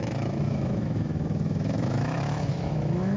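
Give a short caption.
Motorcycle engine revving up and falling back again and again as the bike accelerates out of and slows into tight turns around cones.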